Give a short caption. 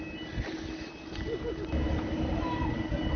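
Outdoor city background sound: a steady low hum over a rumble, with a faint high beep repeating throughout.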